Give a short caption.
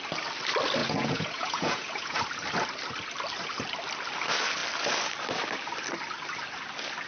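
Stream water trickling steadily, under scattered sharp knocks and taps of bamboo poles against stone as they are set and shifted on a rock pile, some of them in quick runs.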